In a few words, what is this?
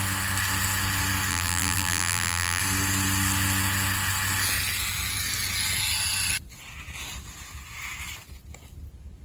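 tattoo machine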